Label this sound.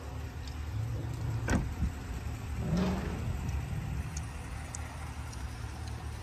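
car door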